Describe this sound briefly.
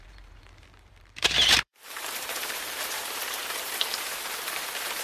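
Heavy rain falling.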